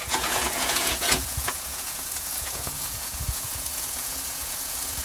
Soundscapes > Indoors
Barbecue - 2 (longer version)
The sound of meat sizzling on the barbecue grill, the tongs moving and touching the plate. Recorded with a Zoom H1essential.
burn, grill, meat, cook, fire, bacon, sizzle, barbecue, smoke, hot, burning